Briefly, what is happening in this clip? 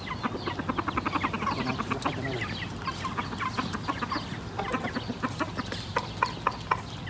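Chickens clucking in many short, irregularly spaced clucks.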